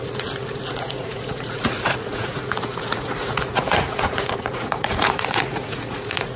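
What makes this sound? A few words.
mailer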